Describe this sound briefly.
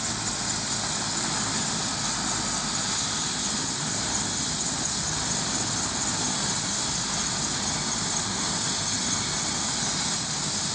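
Bell 407 helicopter's single turboshaft engine running at ground idle with the main rotor turning, kept running while it is refuelled: a steady high turbine whine over the even rush of the rotor.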